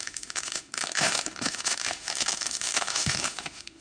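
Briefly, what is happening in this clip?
Plastic trading-card pack wrappers being torn open and crumpled in the hands.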